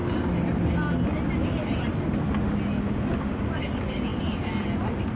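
Steady rumble and motor hum of a moving monorail, heard from inside the cabin, with faint voices underneath.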